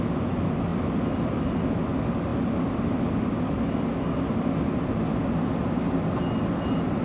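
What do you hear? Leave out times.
Nishitetsu electric train heard from inside the front car, behind the cab: a steady rumble of wheels and running gear on the track, with a few faint clicks.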